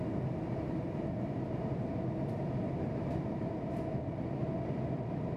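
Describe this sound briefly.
A Singapore North East Line metro train running through a tunnel, heard from inside the car: a steady rolling rumble of wheels on rail with an even hum.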